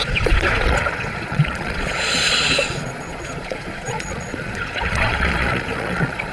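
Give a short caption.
Scuba diver breathing out through the regulator.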